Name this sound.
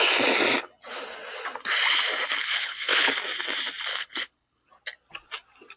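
eating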